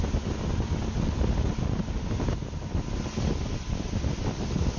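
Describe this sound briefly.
Wind buffeting the microphone of a moving boat, a steady rumble, with a faint steady motor hum underneath.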